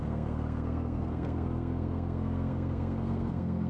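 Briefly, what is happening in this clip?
Go-kart engine running under the driver.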